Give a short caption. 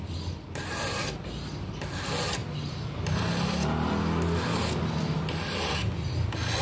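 An 800-grit whetstone on a guided-rod knife sharpener being stroked along the edge of a clamped folding knife blade.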